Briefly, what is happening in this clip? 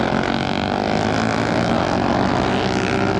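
Motorcycle engines running steadily, a loud drone of several overlapping engine tones.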